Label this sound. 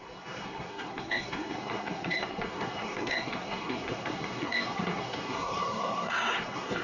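treadmill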